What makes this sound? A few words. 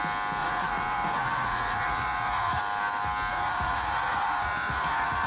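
hair clippers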